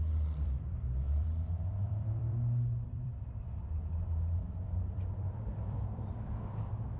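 A car engine running with a deep, low rumble, its pitch rising a little and then dropping back about three seconds in.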